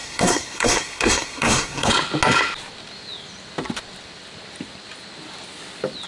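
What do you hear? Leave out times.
Claw hammer driving nails into a wooden board on a post.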